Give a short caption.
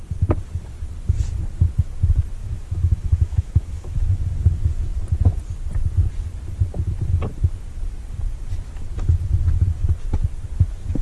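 Wind buffeting the microphone: an uneven low rumble, with a few faint light clicks scattered through it.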